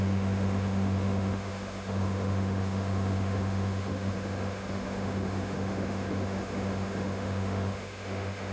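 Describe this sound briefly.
Outboard motor pushing a small aluminium fishing boat across a lake, running steadily.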